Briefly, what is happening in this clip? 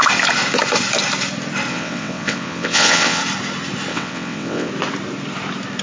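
Kitchen knife work on a wooden chopping board.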